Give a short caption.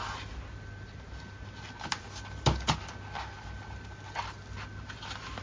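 Plastic cover sheet of a diamond painting canvas being handled: scattered crinkles and light clicks as it is put back down and smoothed flat against the tacky glue.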